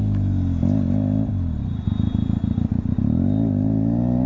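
Benelli TNT 300's parallel-twin engine through an aftermarket exhaust. The revs drop, the throttle is blipped briefly about a second in, and the engine runs low and uneven before revving up steadily over the last second and a half.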